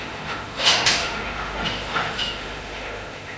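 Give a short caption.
Irregular metallic clinks and rattles as a hanging scrap-metal sculpture is handled on its chain: chain links and the steel feathers knocking together.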